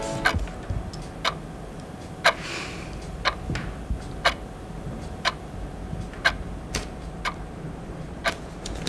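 Clock ticking steadily, about once a second. Paper rustles near the end as a folded note is opened.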